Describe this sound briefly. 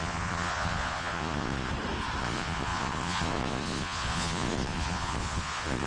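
Steady, loud rushing noise with a low rumble underneath, holding evenly throughout.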